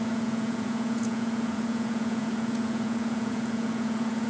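A steady low hum, one unchanging tone over a light hiss, like a running appliance or electrical hum, with a faint tick about a second in.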